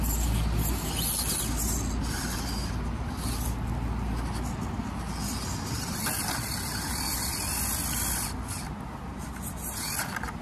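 Axial SCX24 micro crawler on its stock brushed motor, driving slowly up rocks, its motor and gears whirring, over a steady low rumble.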